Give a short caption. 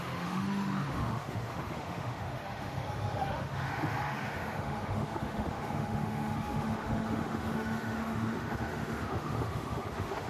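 Speedboat engine running steadily at speed, with wind buffeting the microphone.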